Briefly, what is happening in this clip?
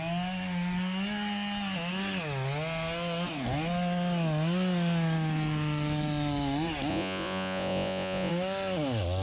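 Chainsaw cutting wood, its engine revving up and easing off again and again as the throttle is worked.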